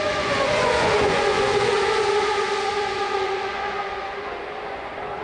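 A racing car's engine at high revs, its pitch sliding slowly down as it fades away, like a car passing and pulling away.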